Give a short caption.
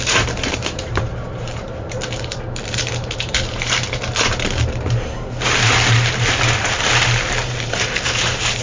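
Foil trading-card pack wrappers crinkling while baseball cards are handled and tapped square on a table, giving scattered sharp clicks and rustles.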